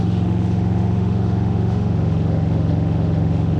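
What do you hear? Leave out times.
2017 Harley-Davidson Road Glide Special's Milwaukee-Eight 107 V-twin running while riding, its note rising and dropping over and over as the bike accelerates and eases off in traffic.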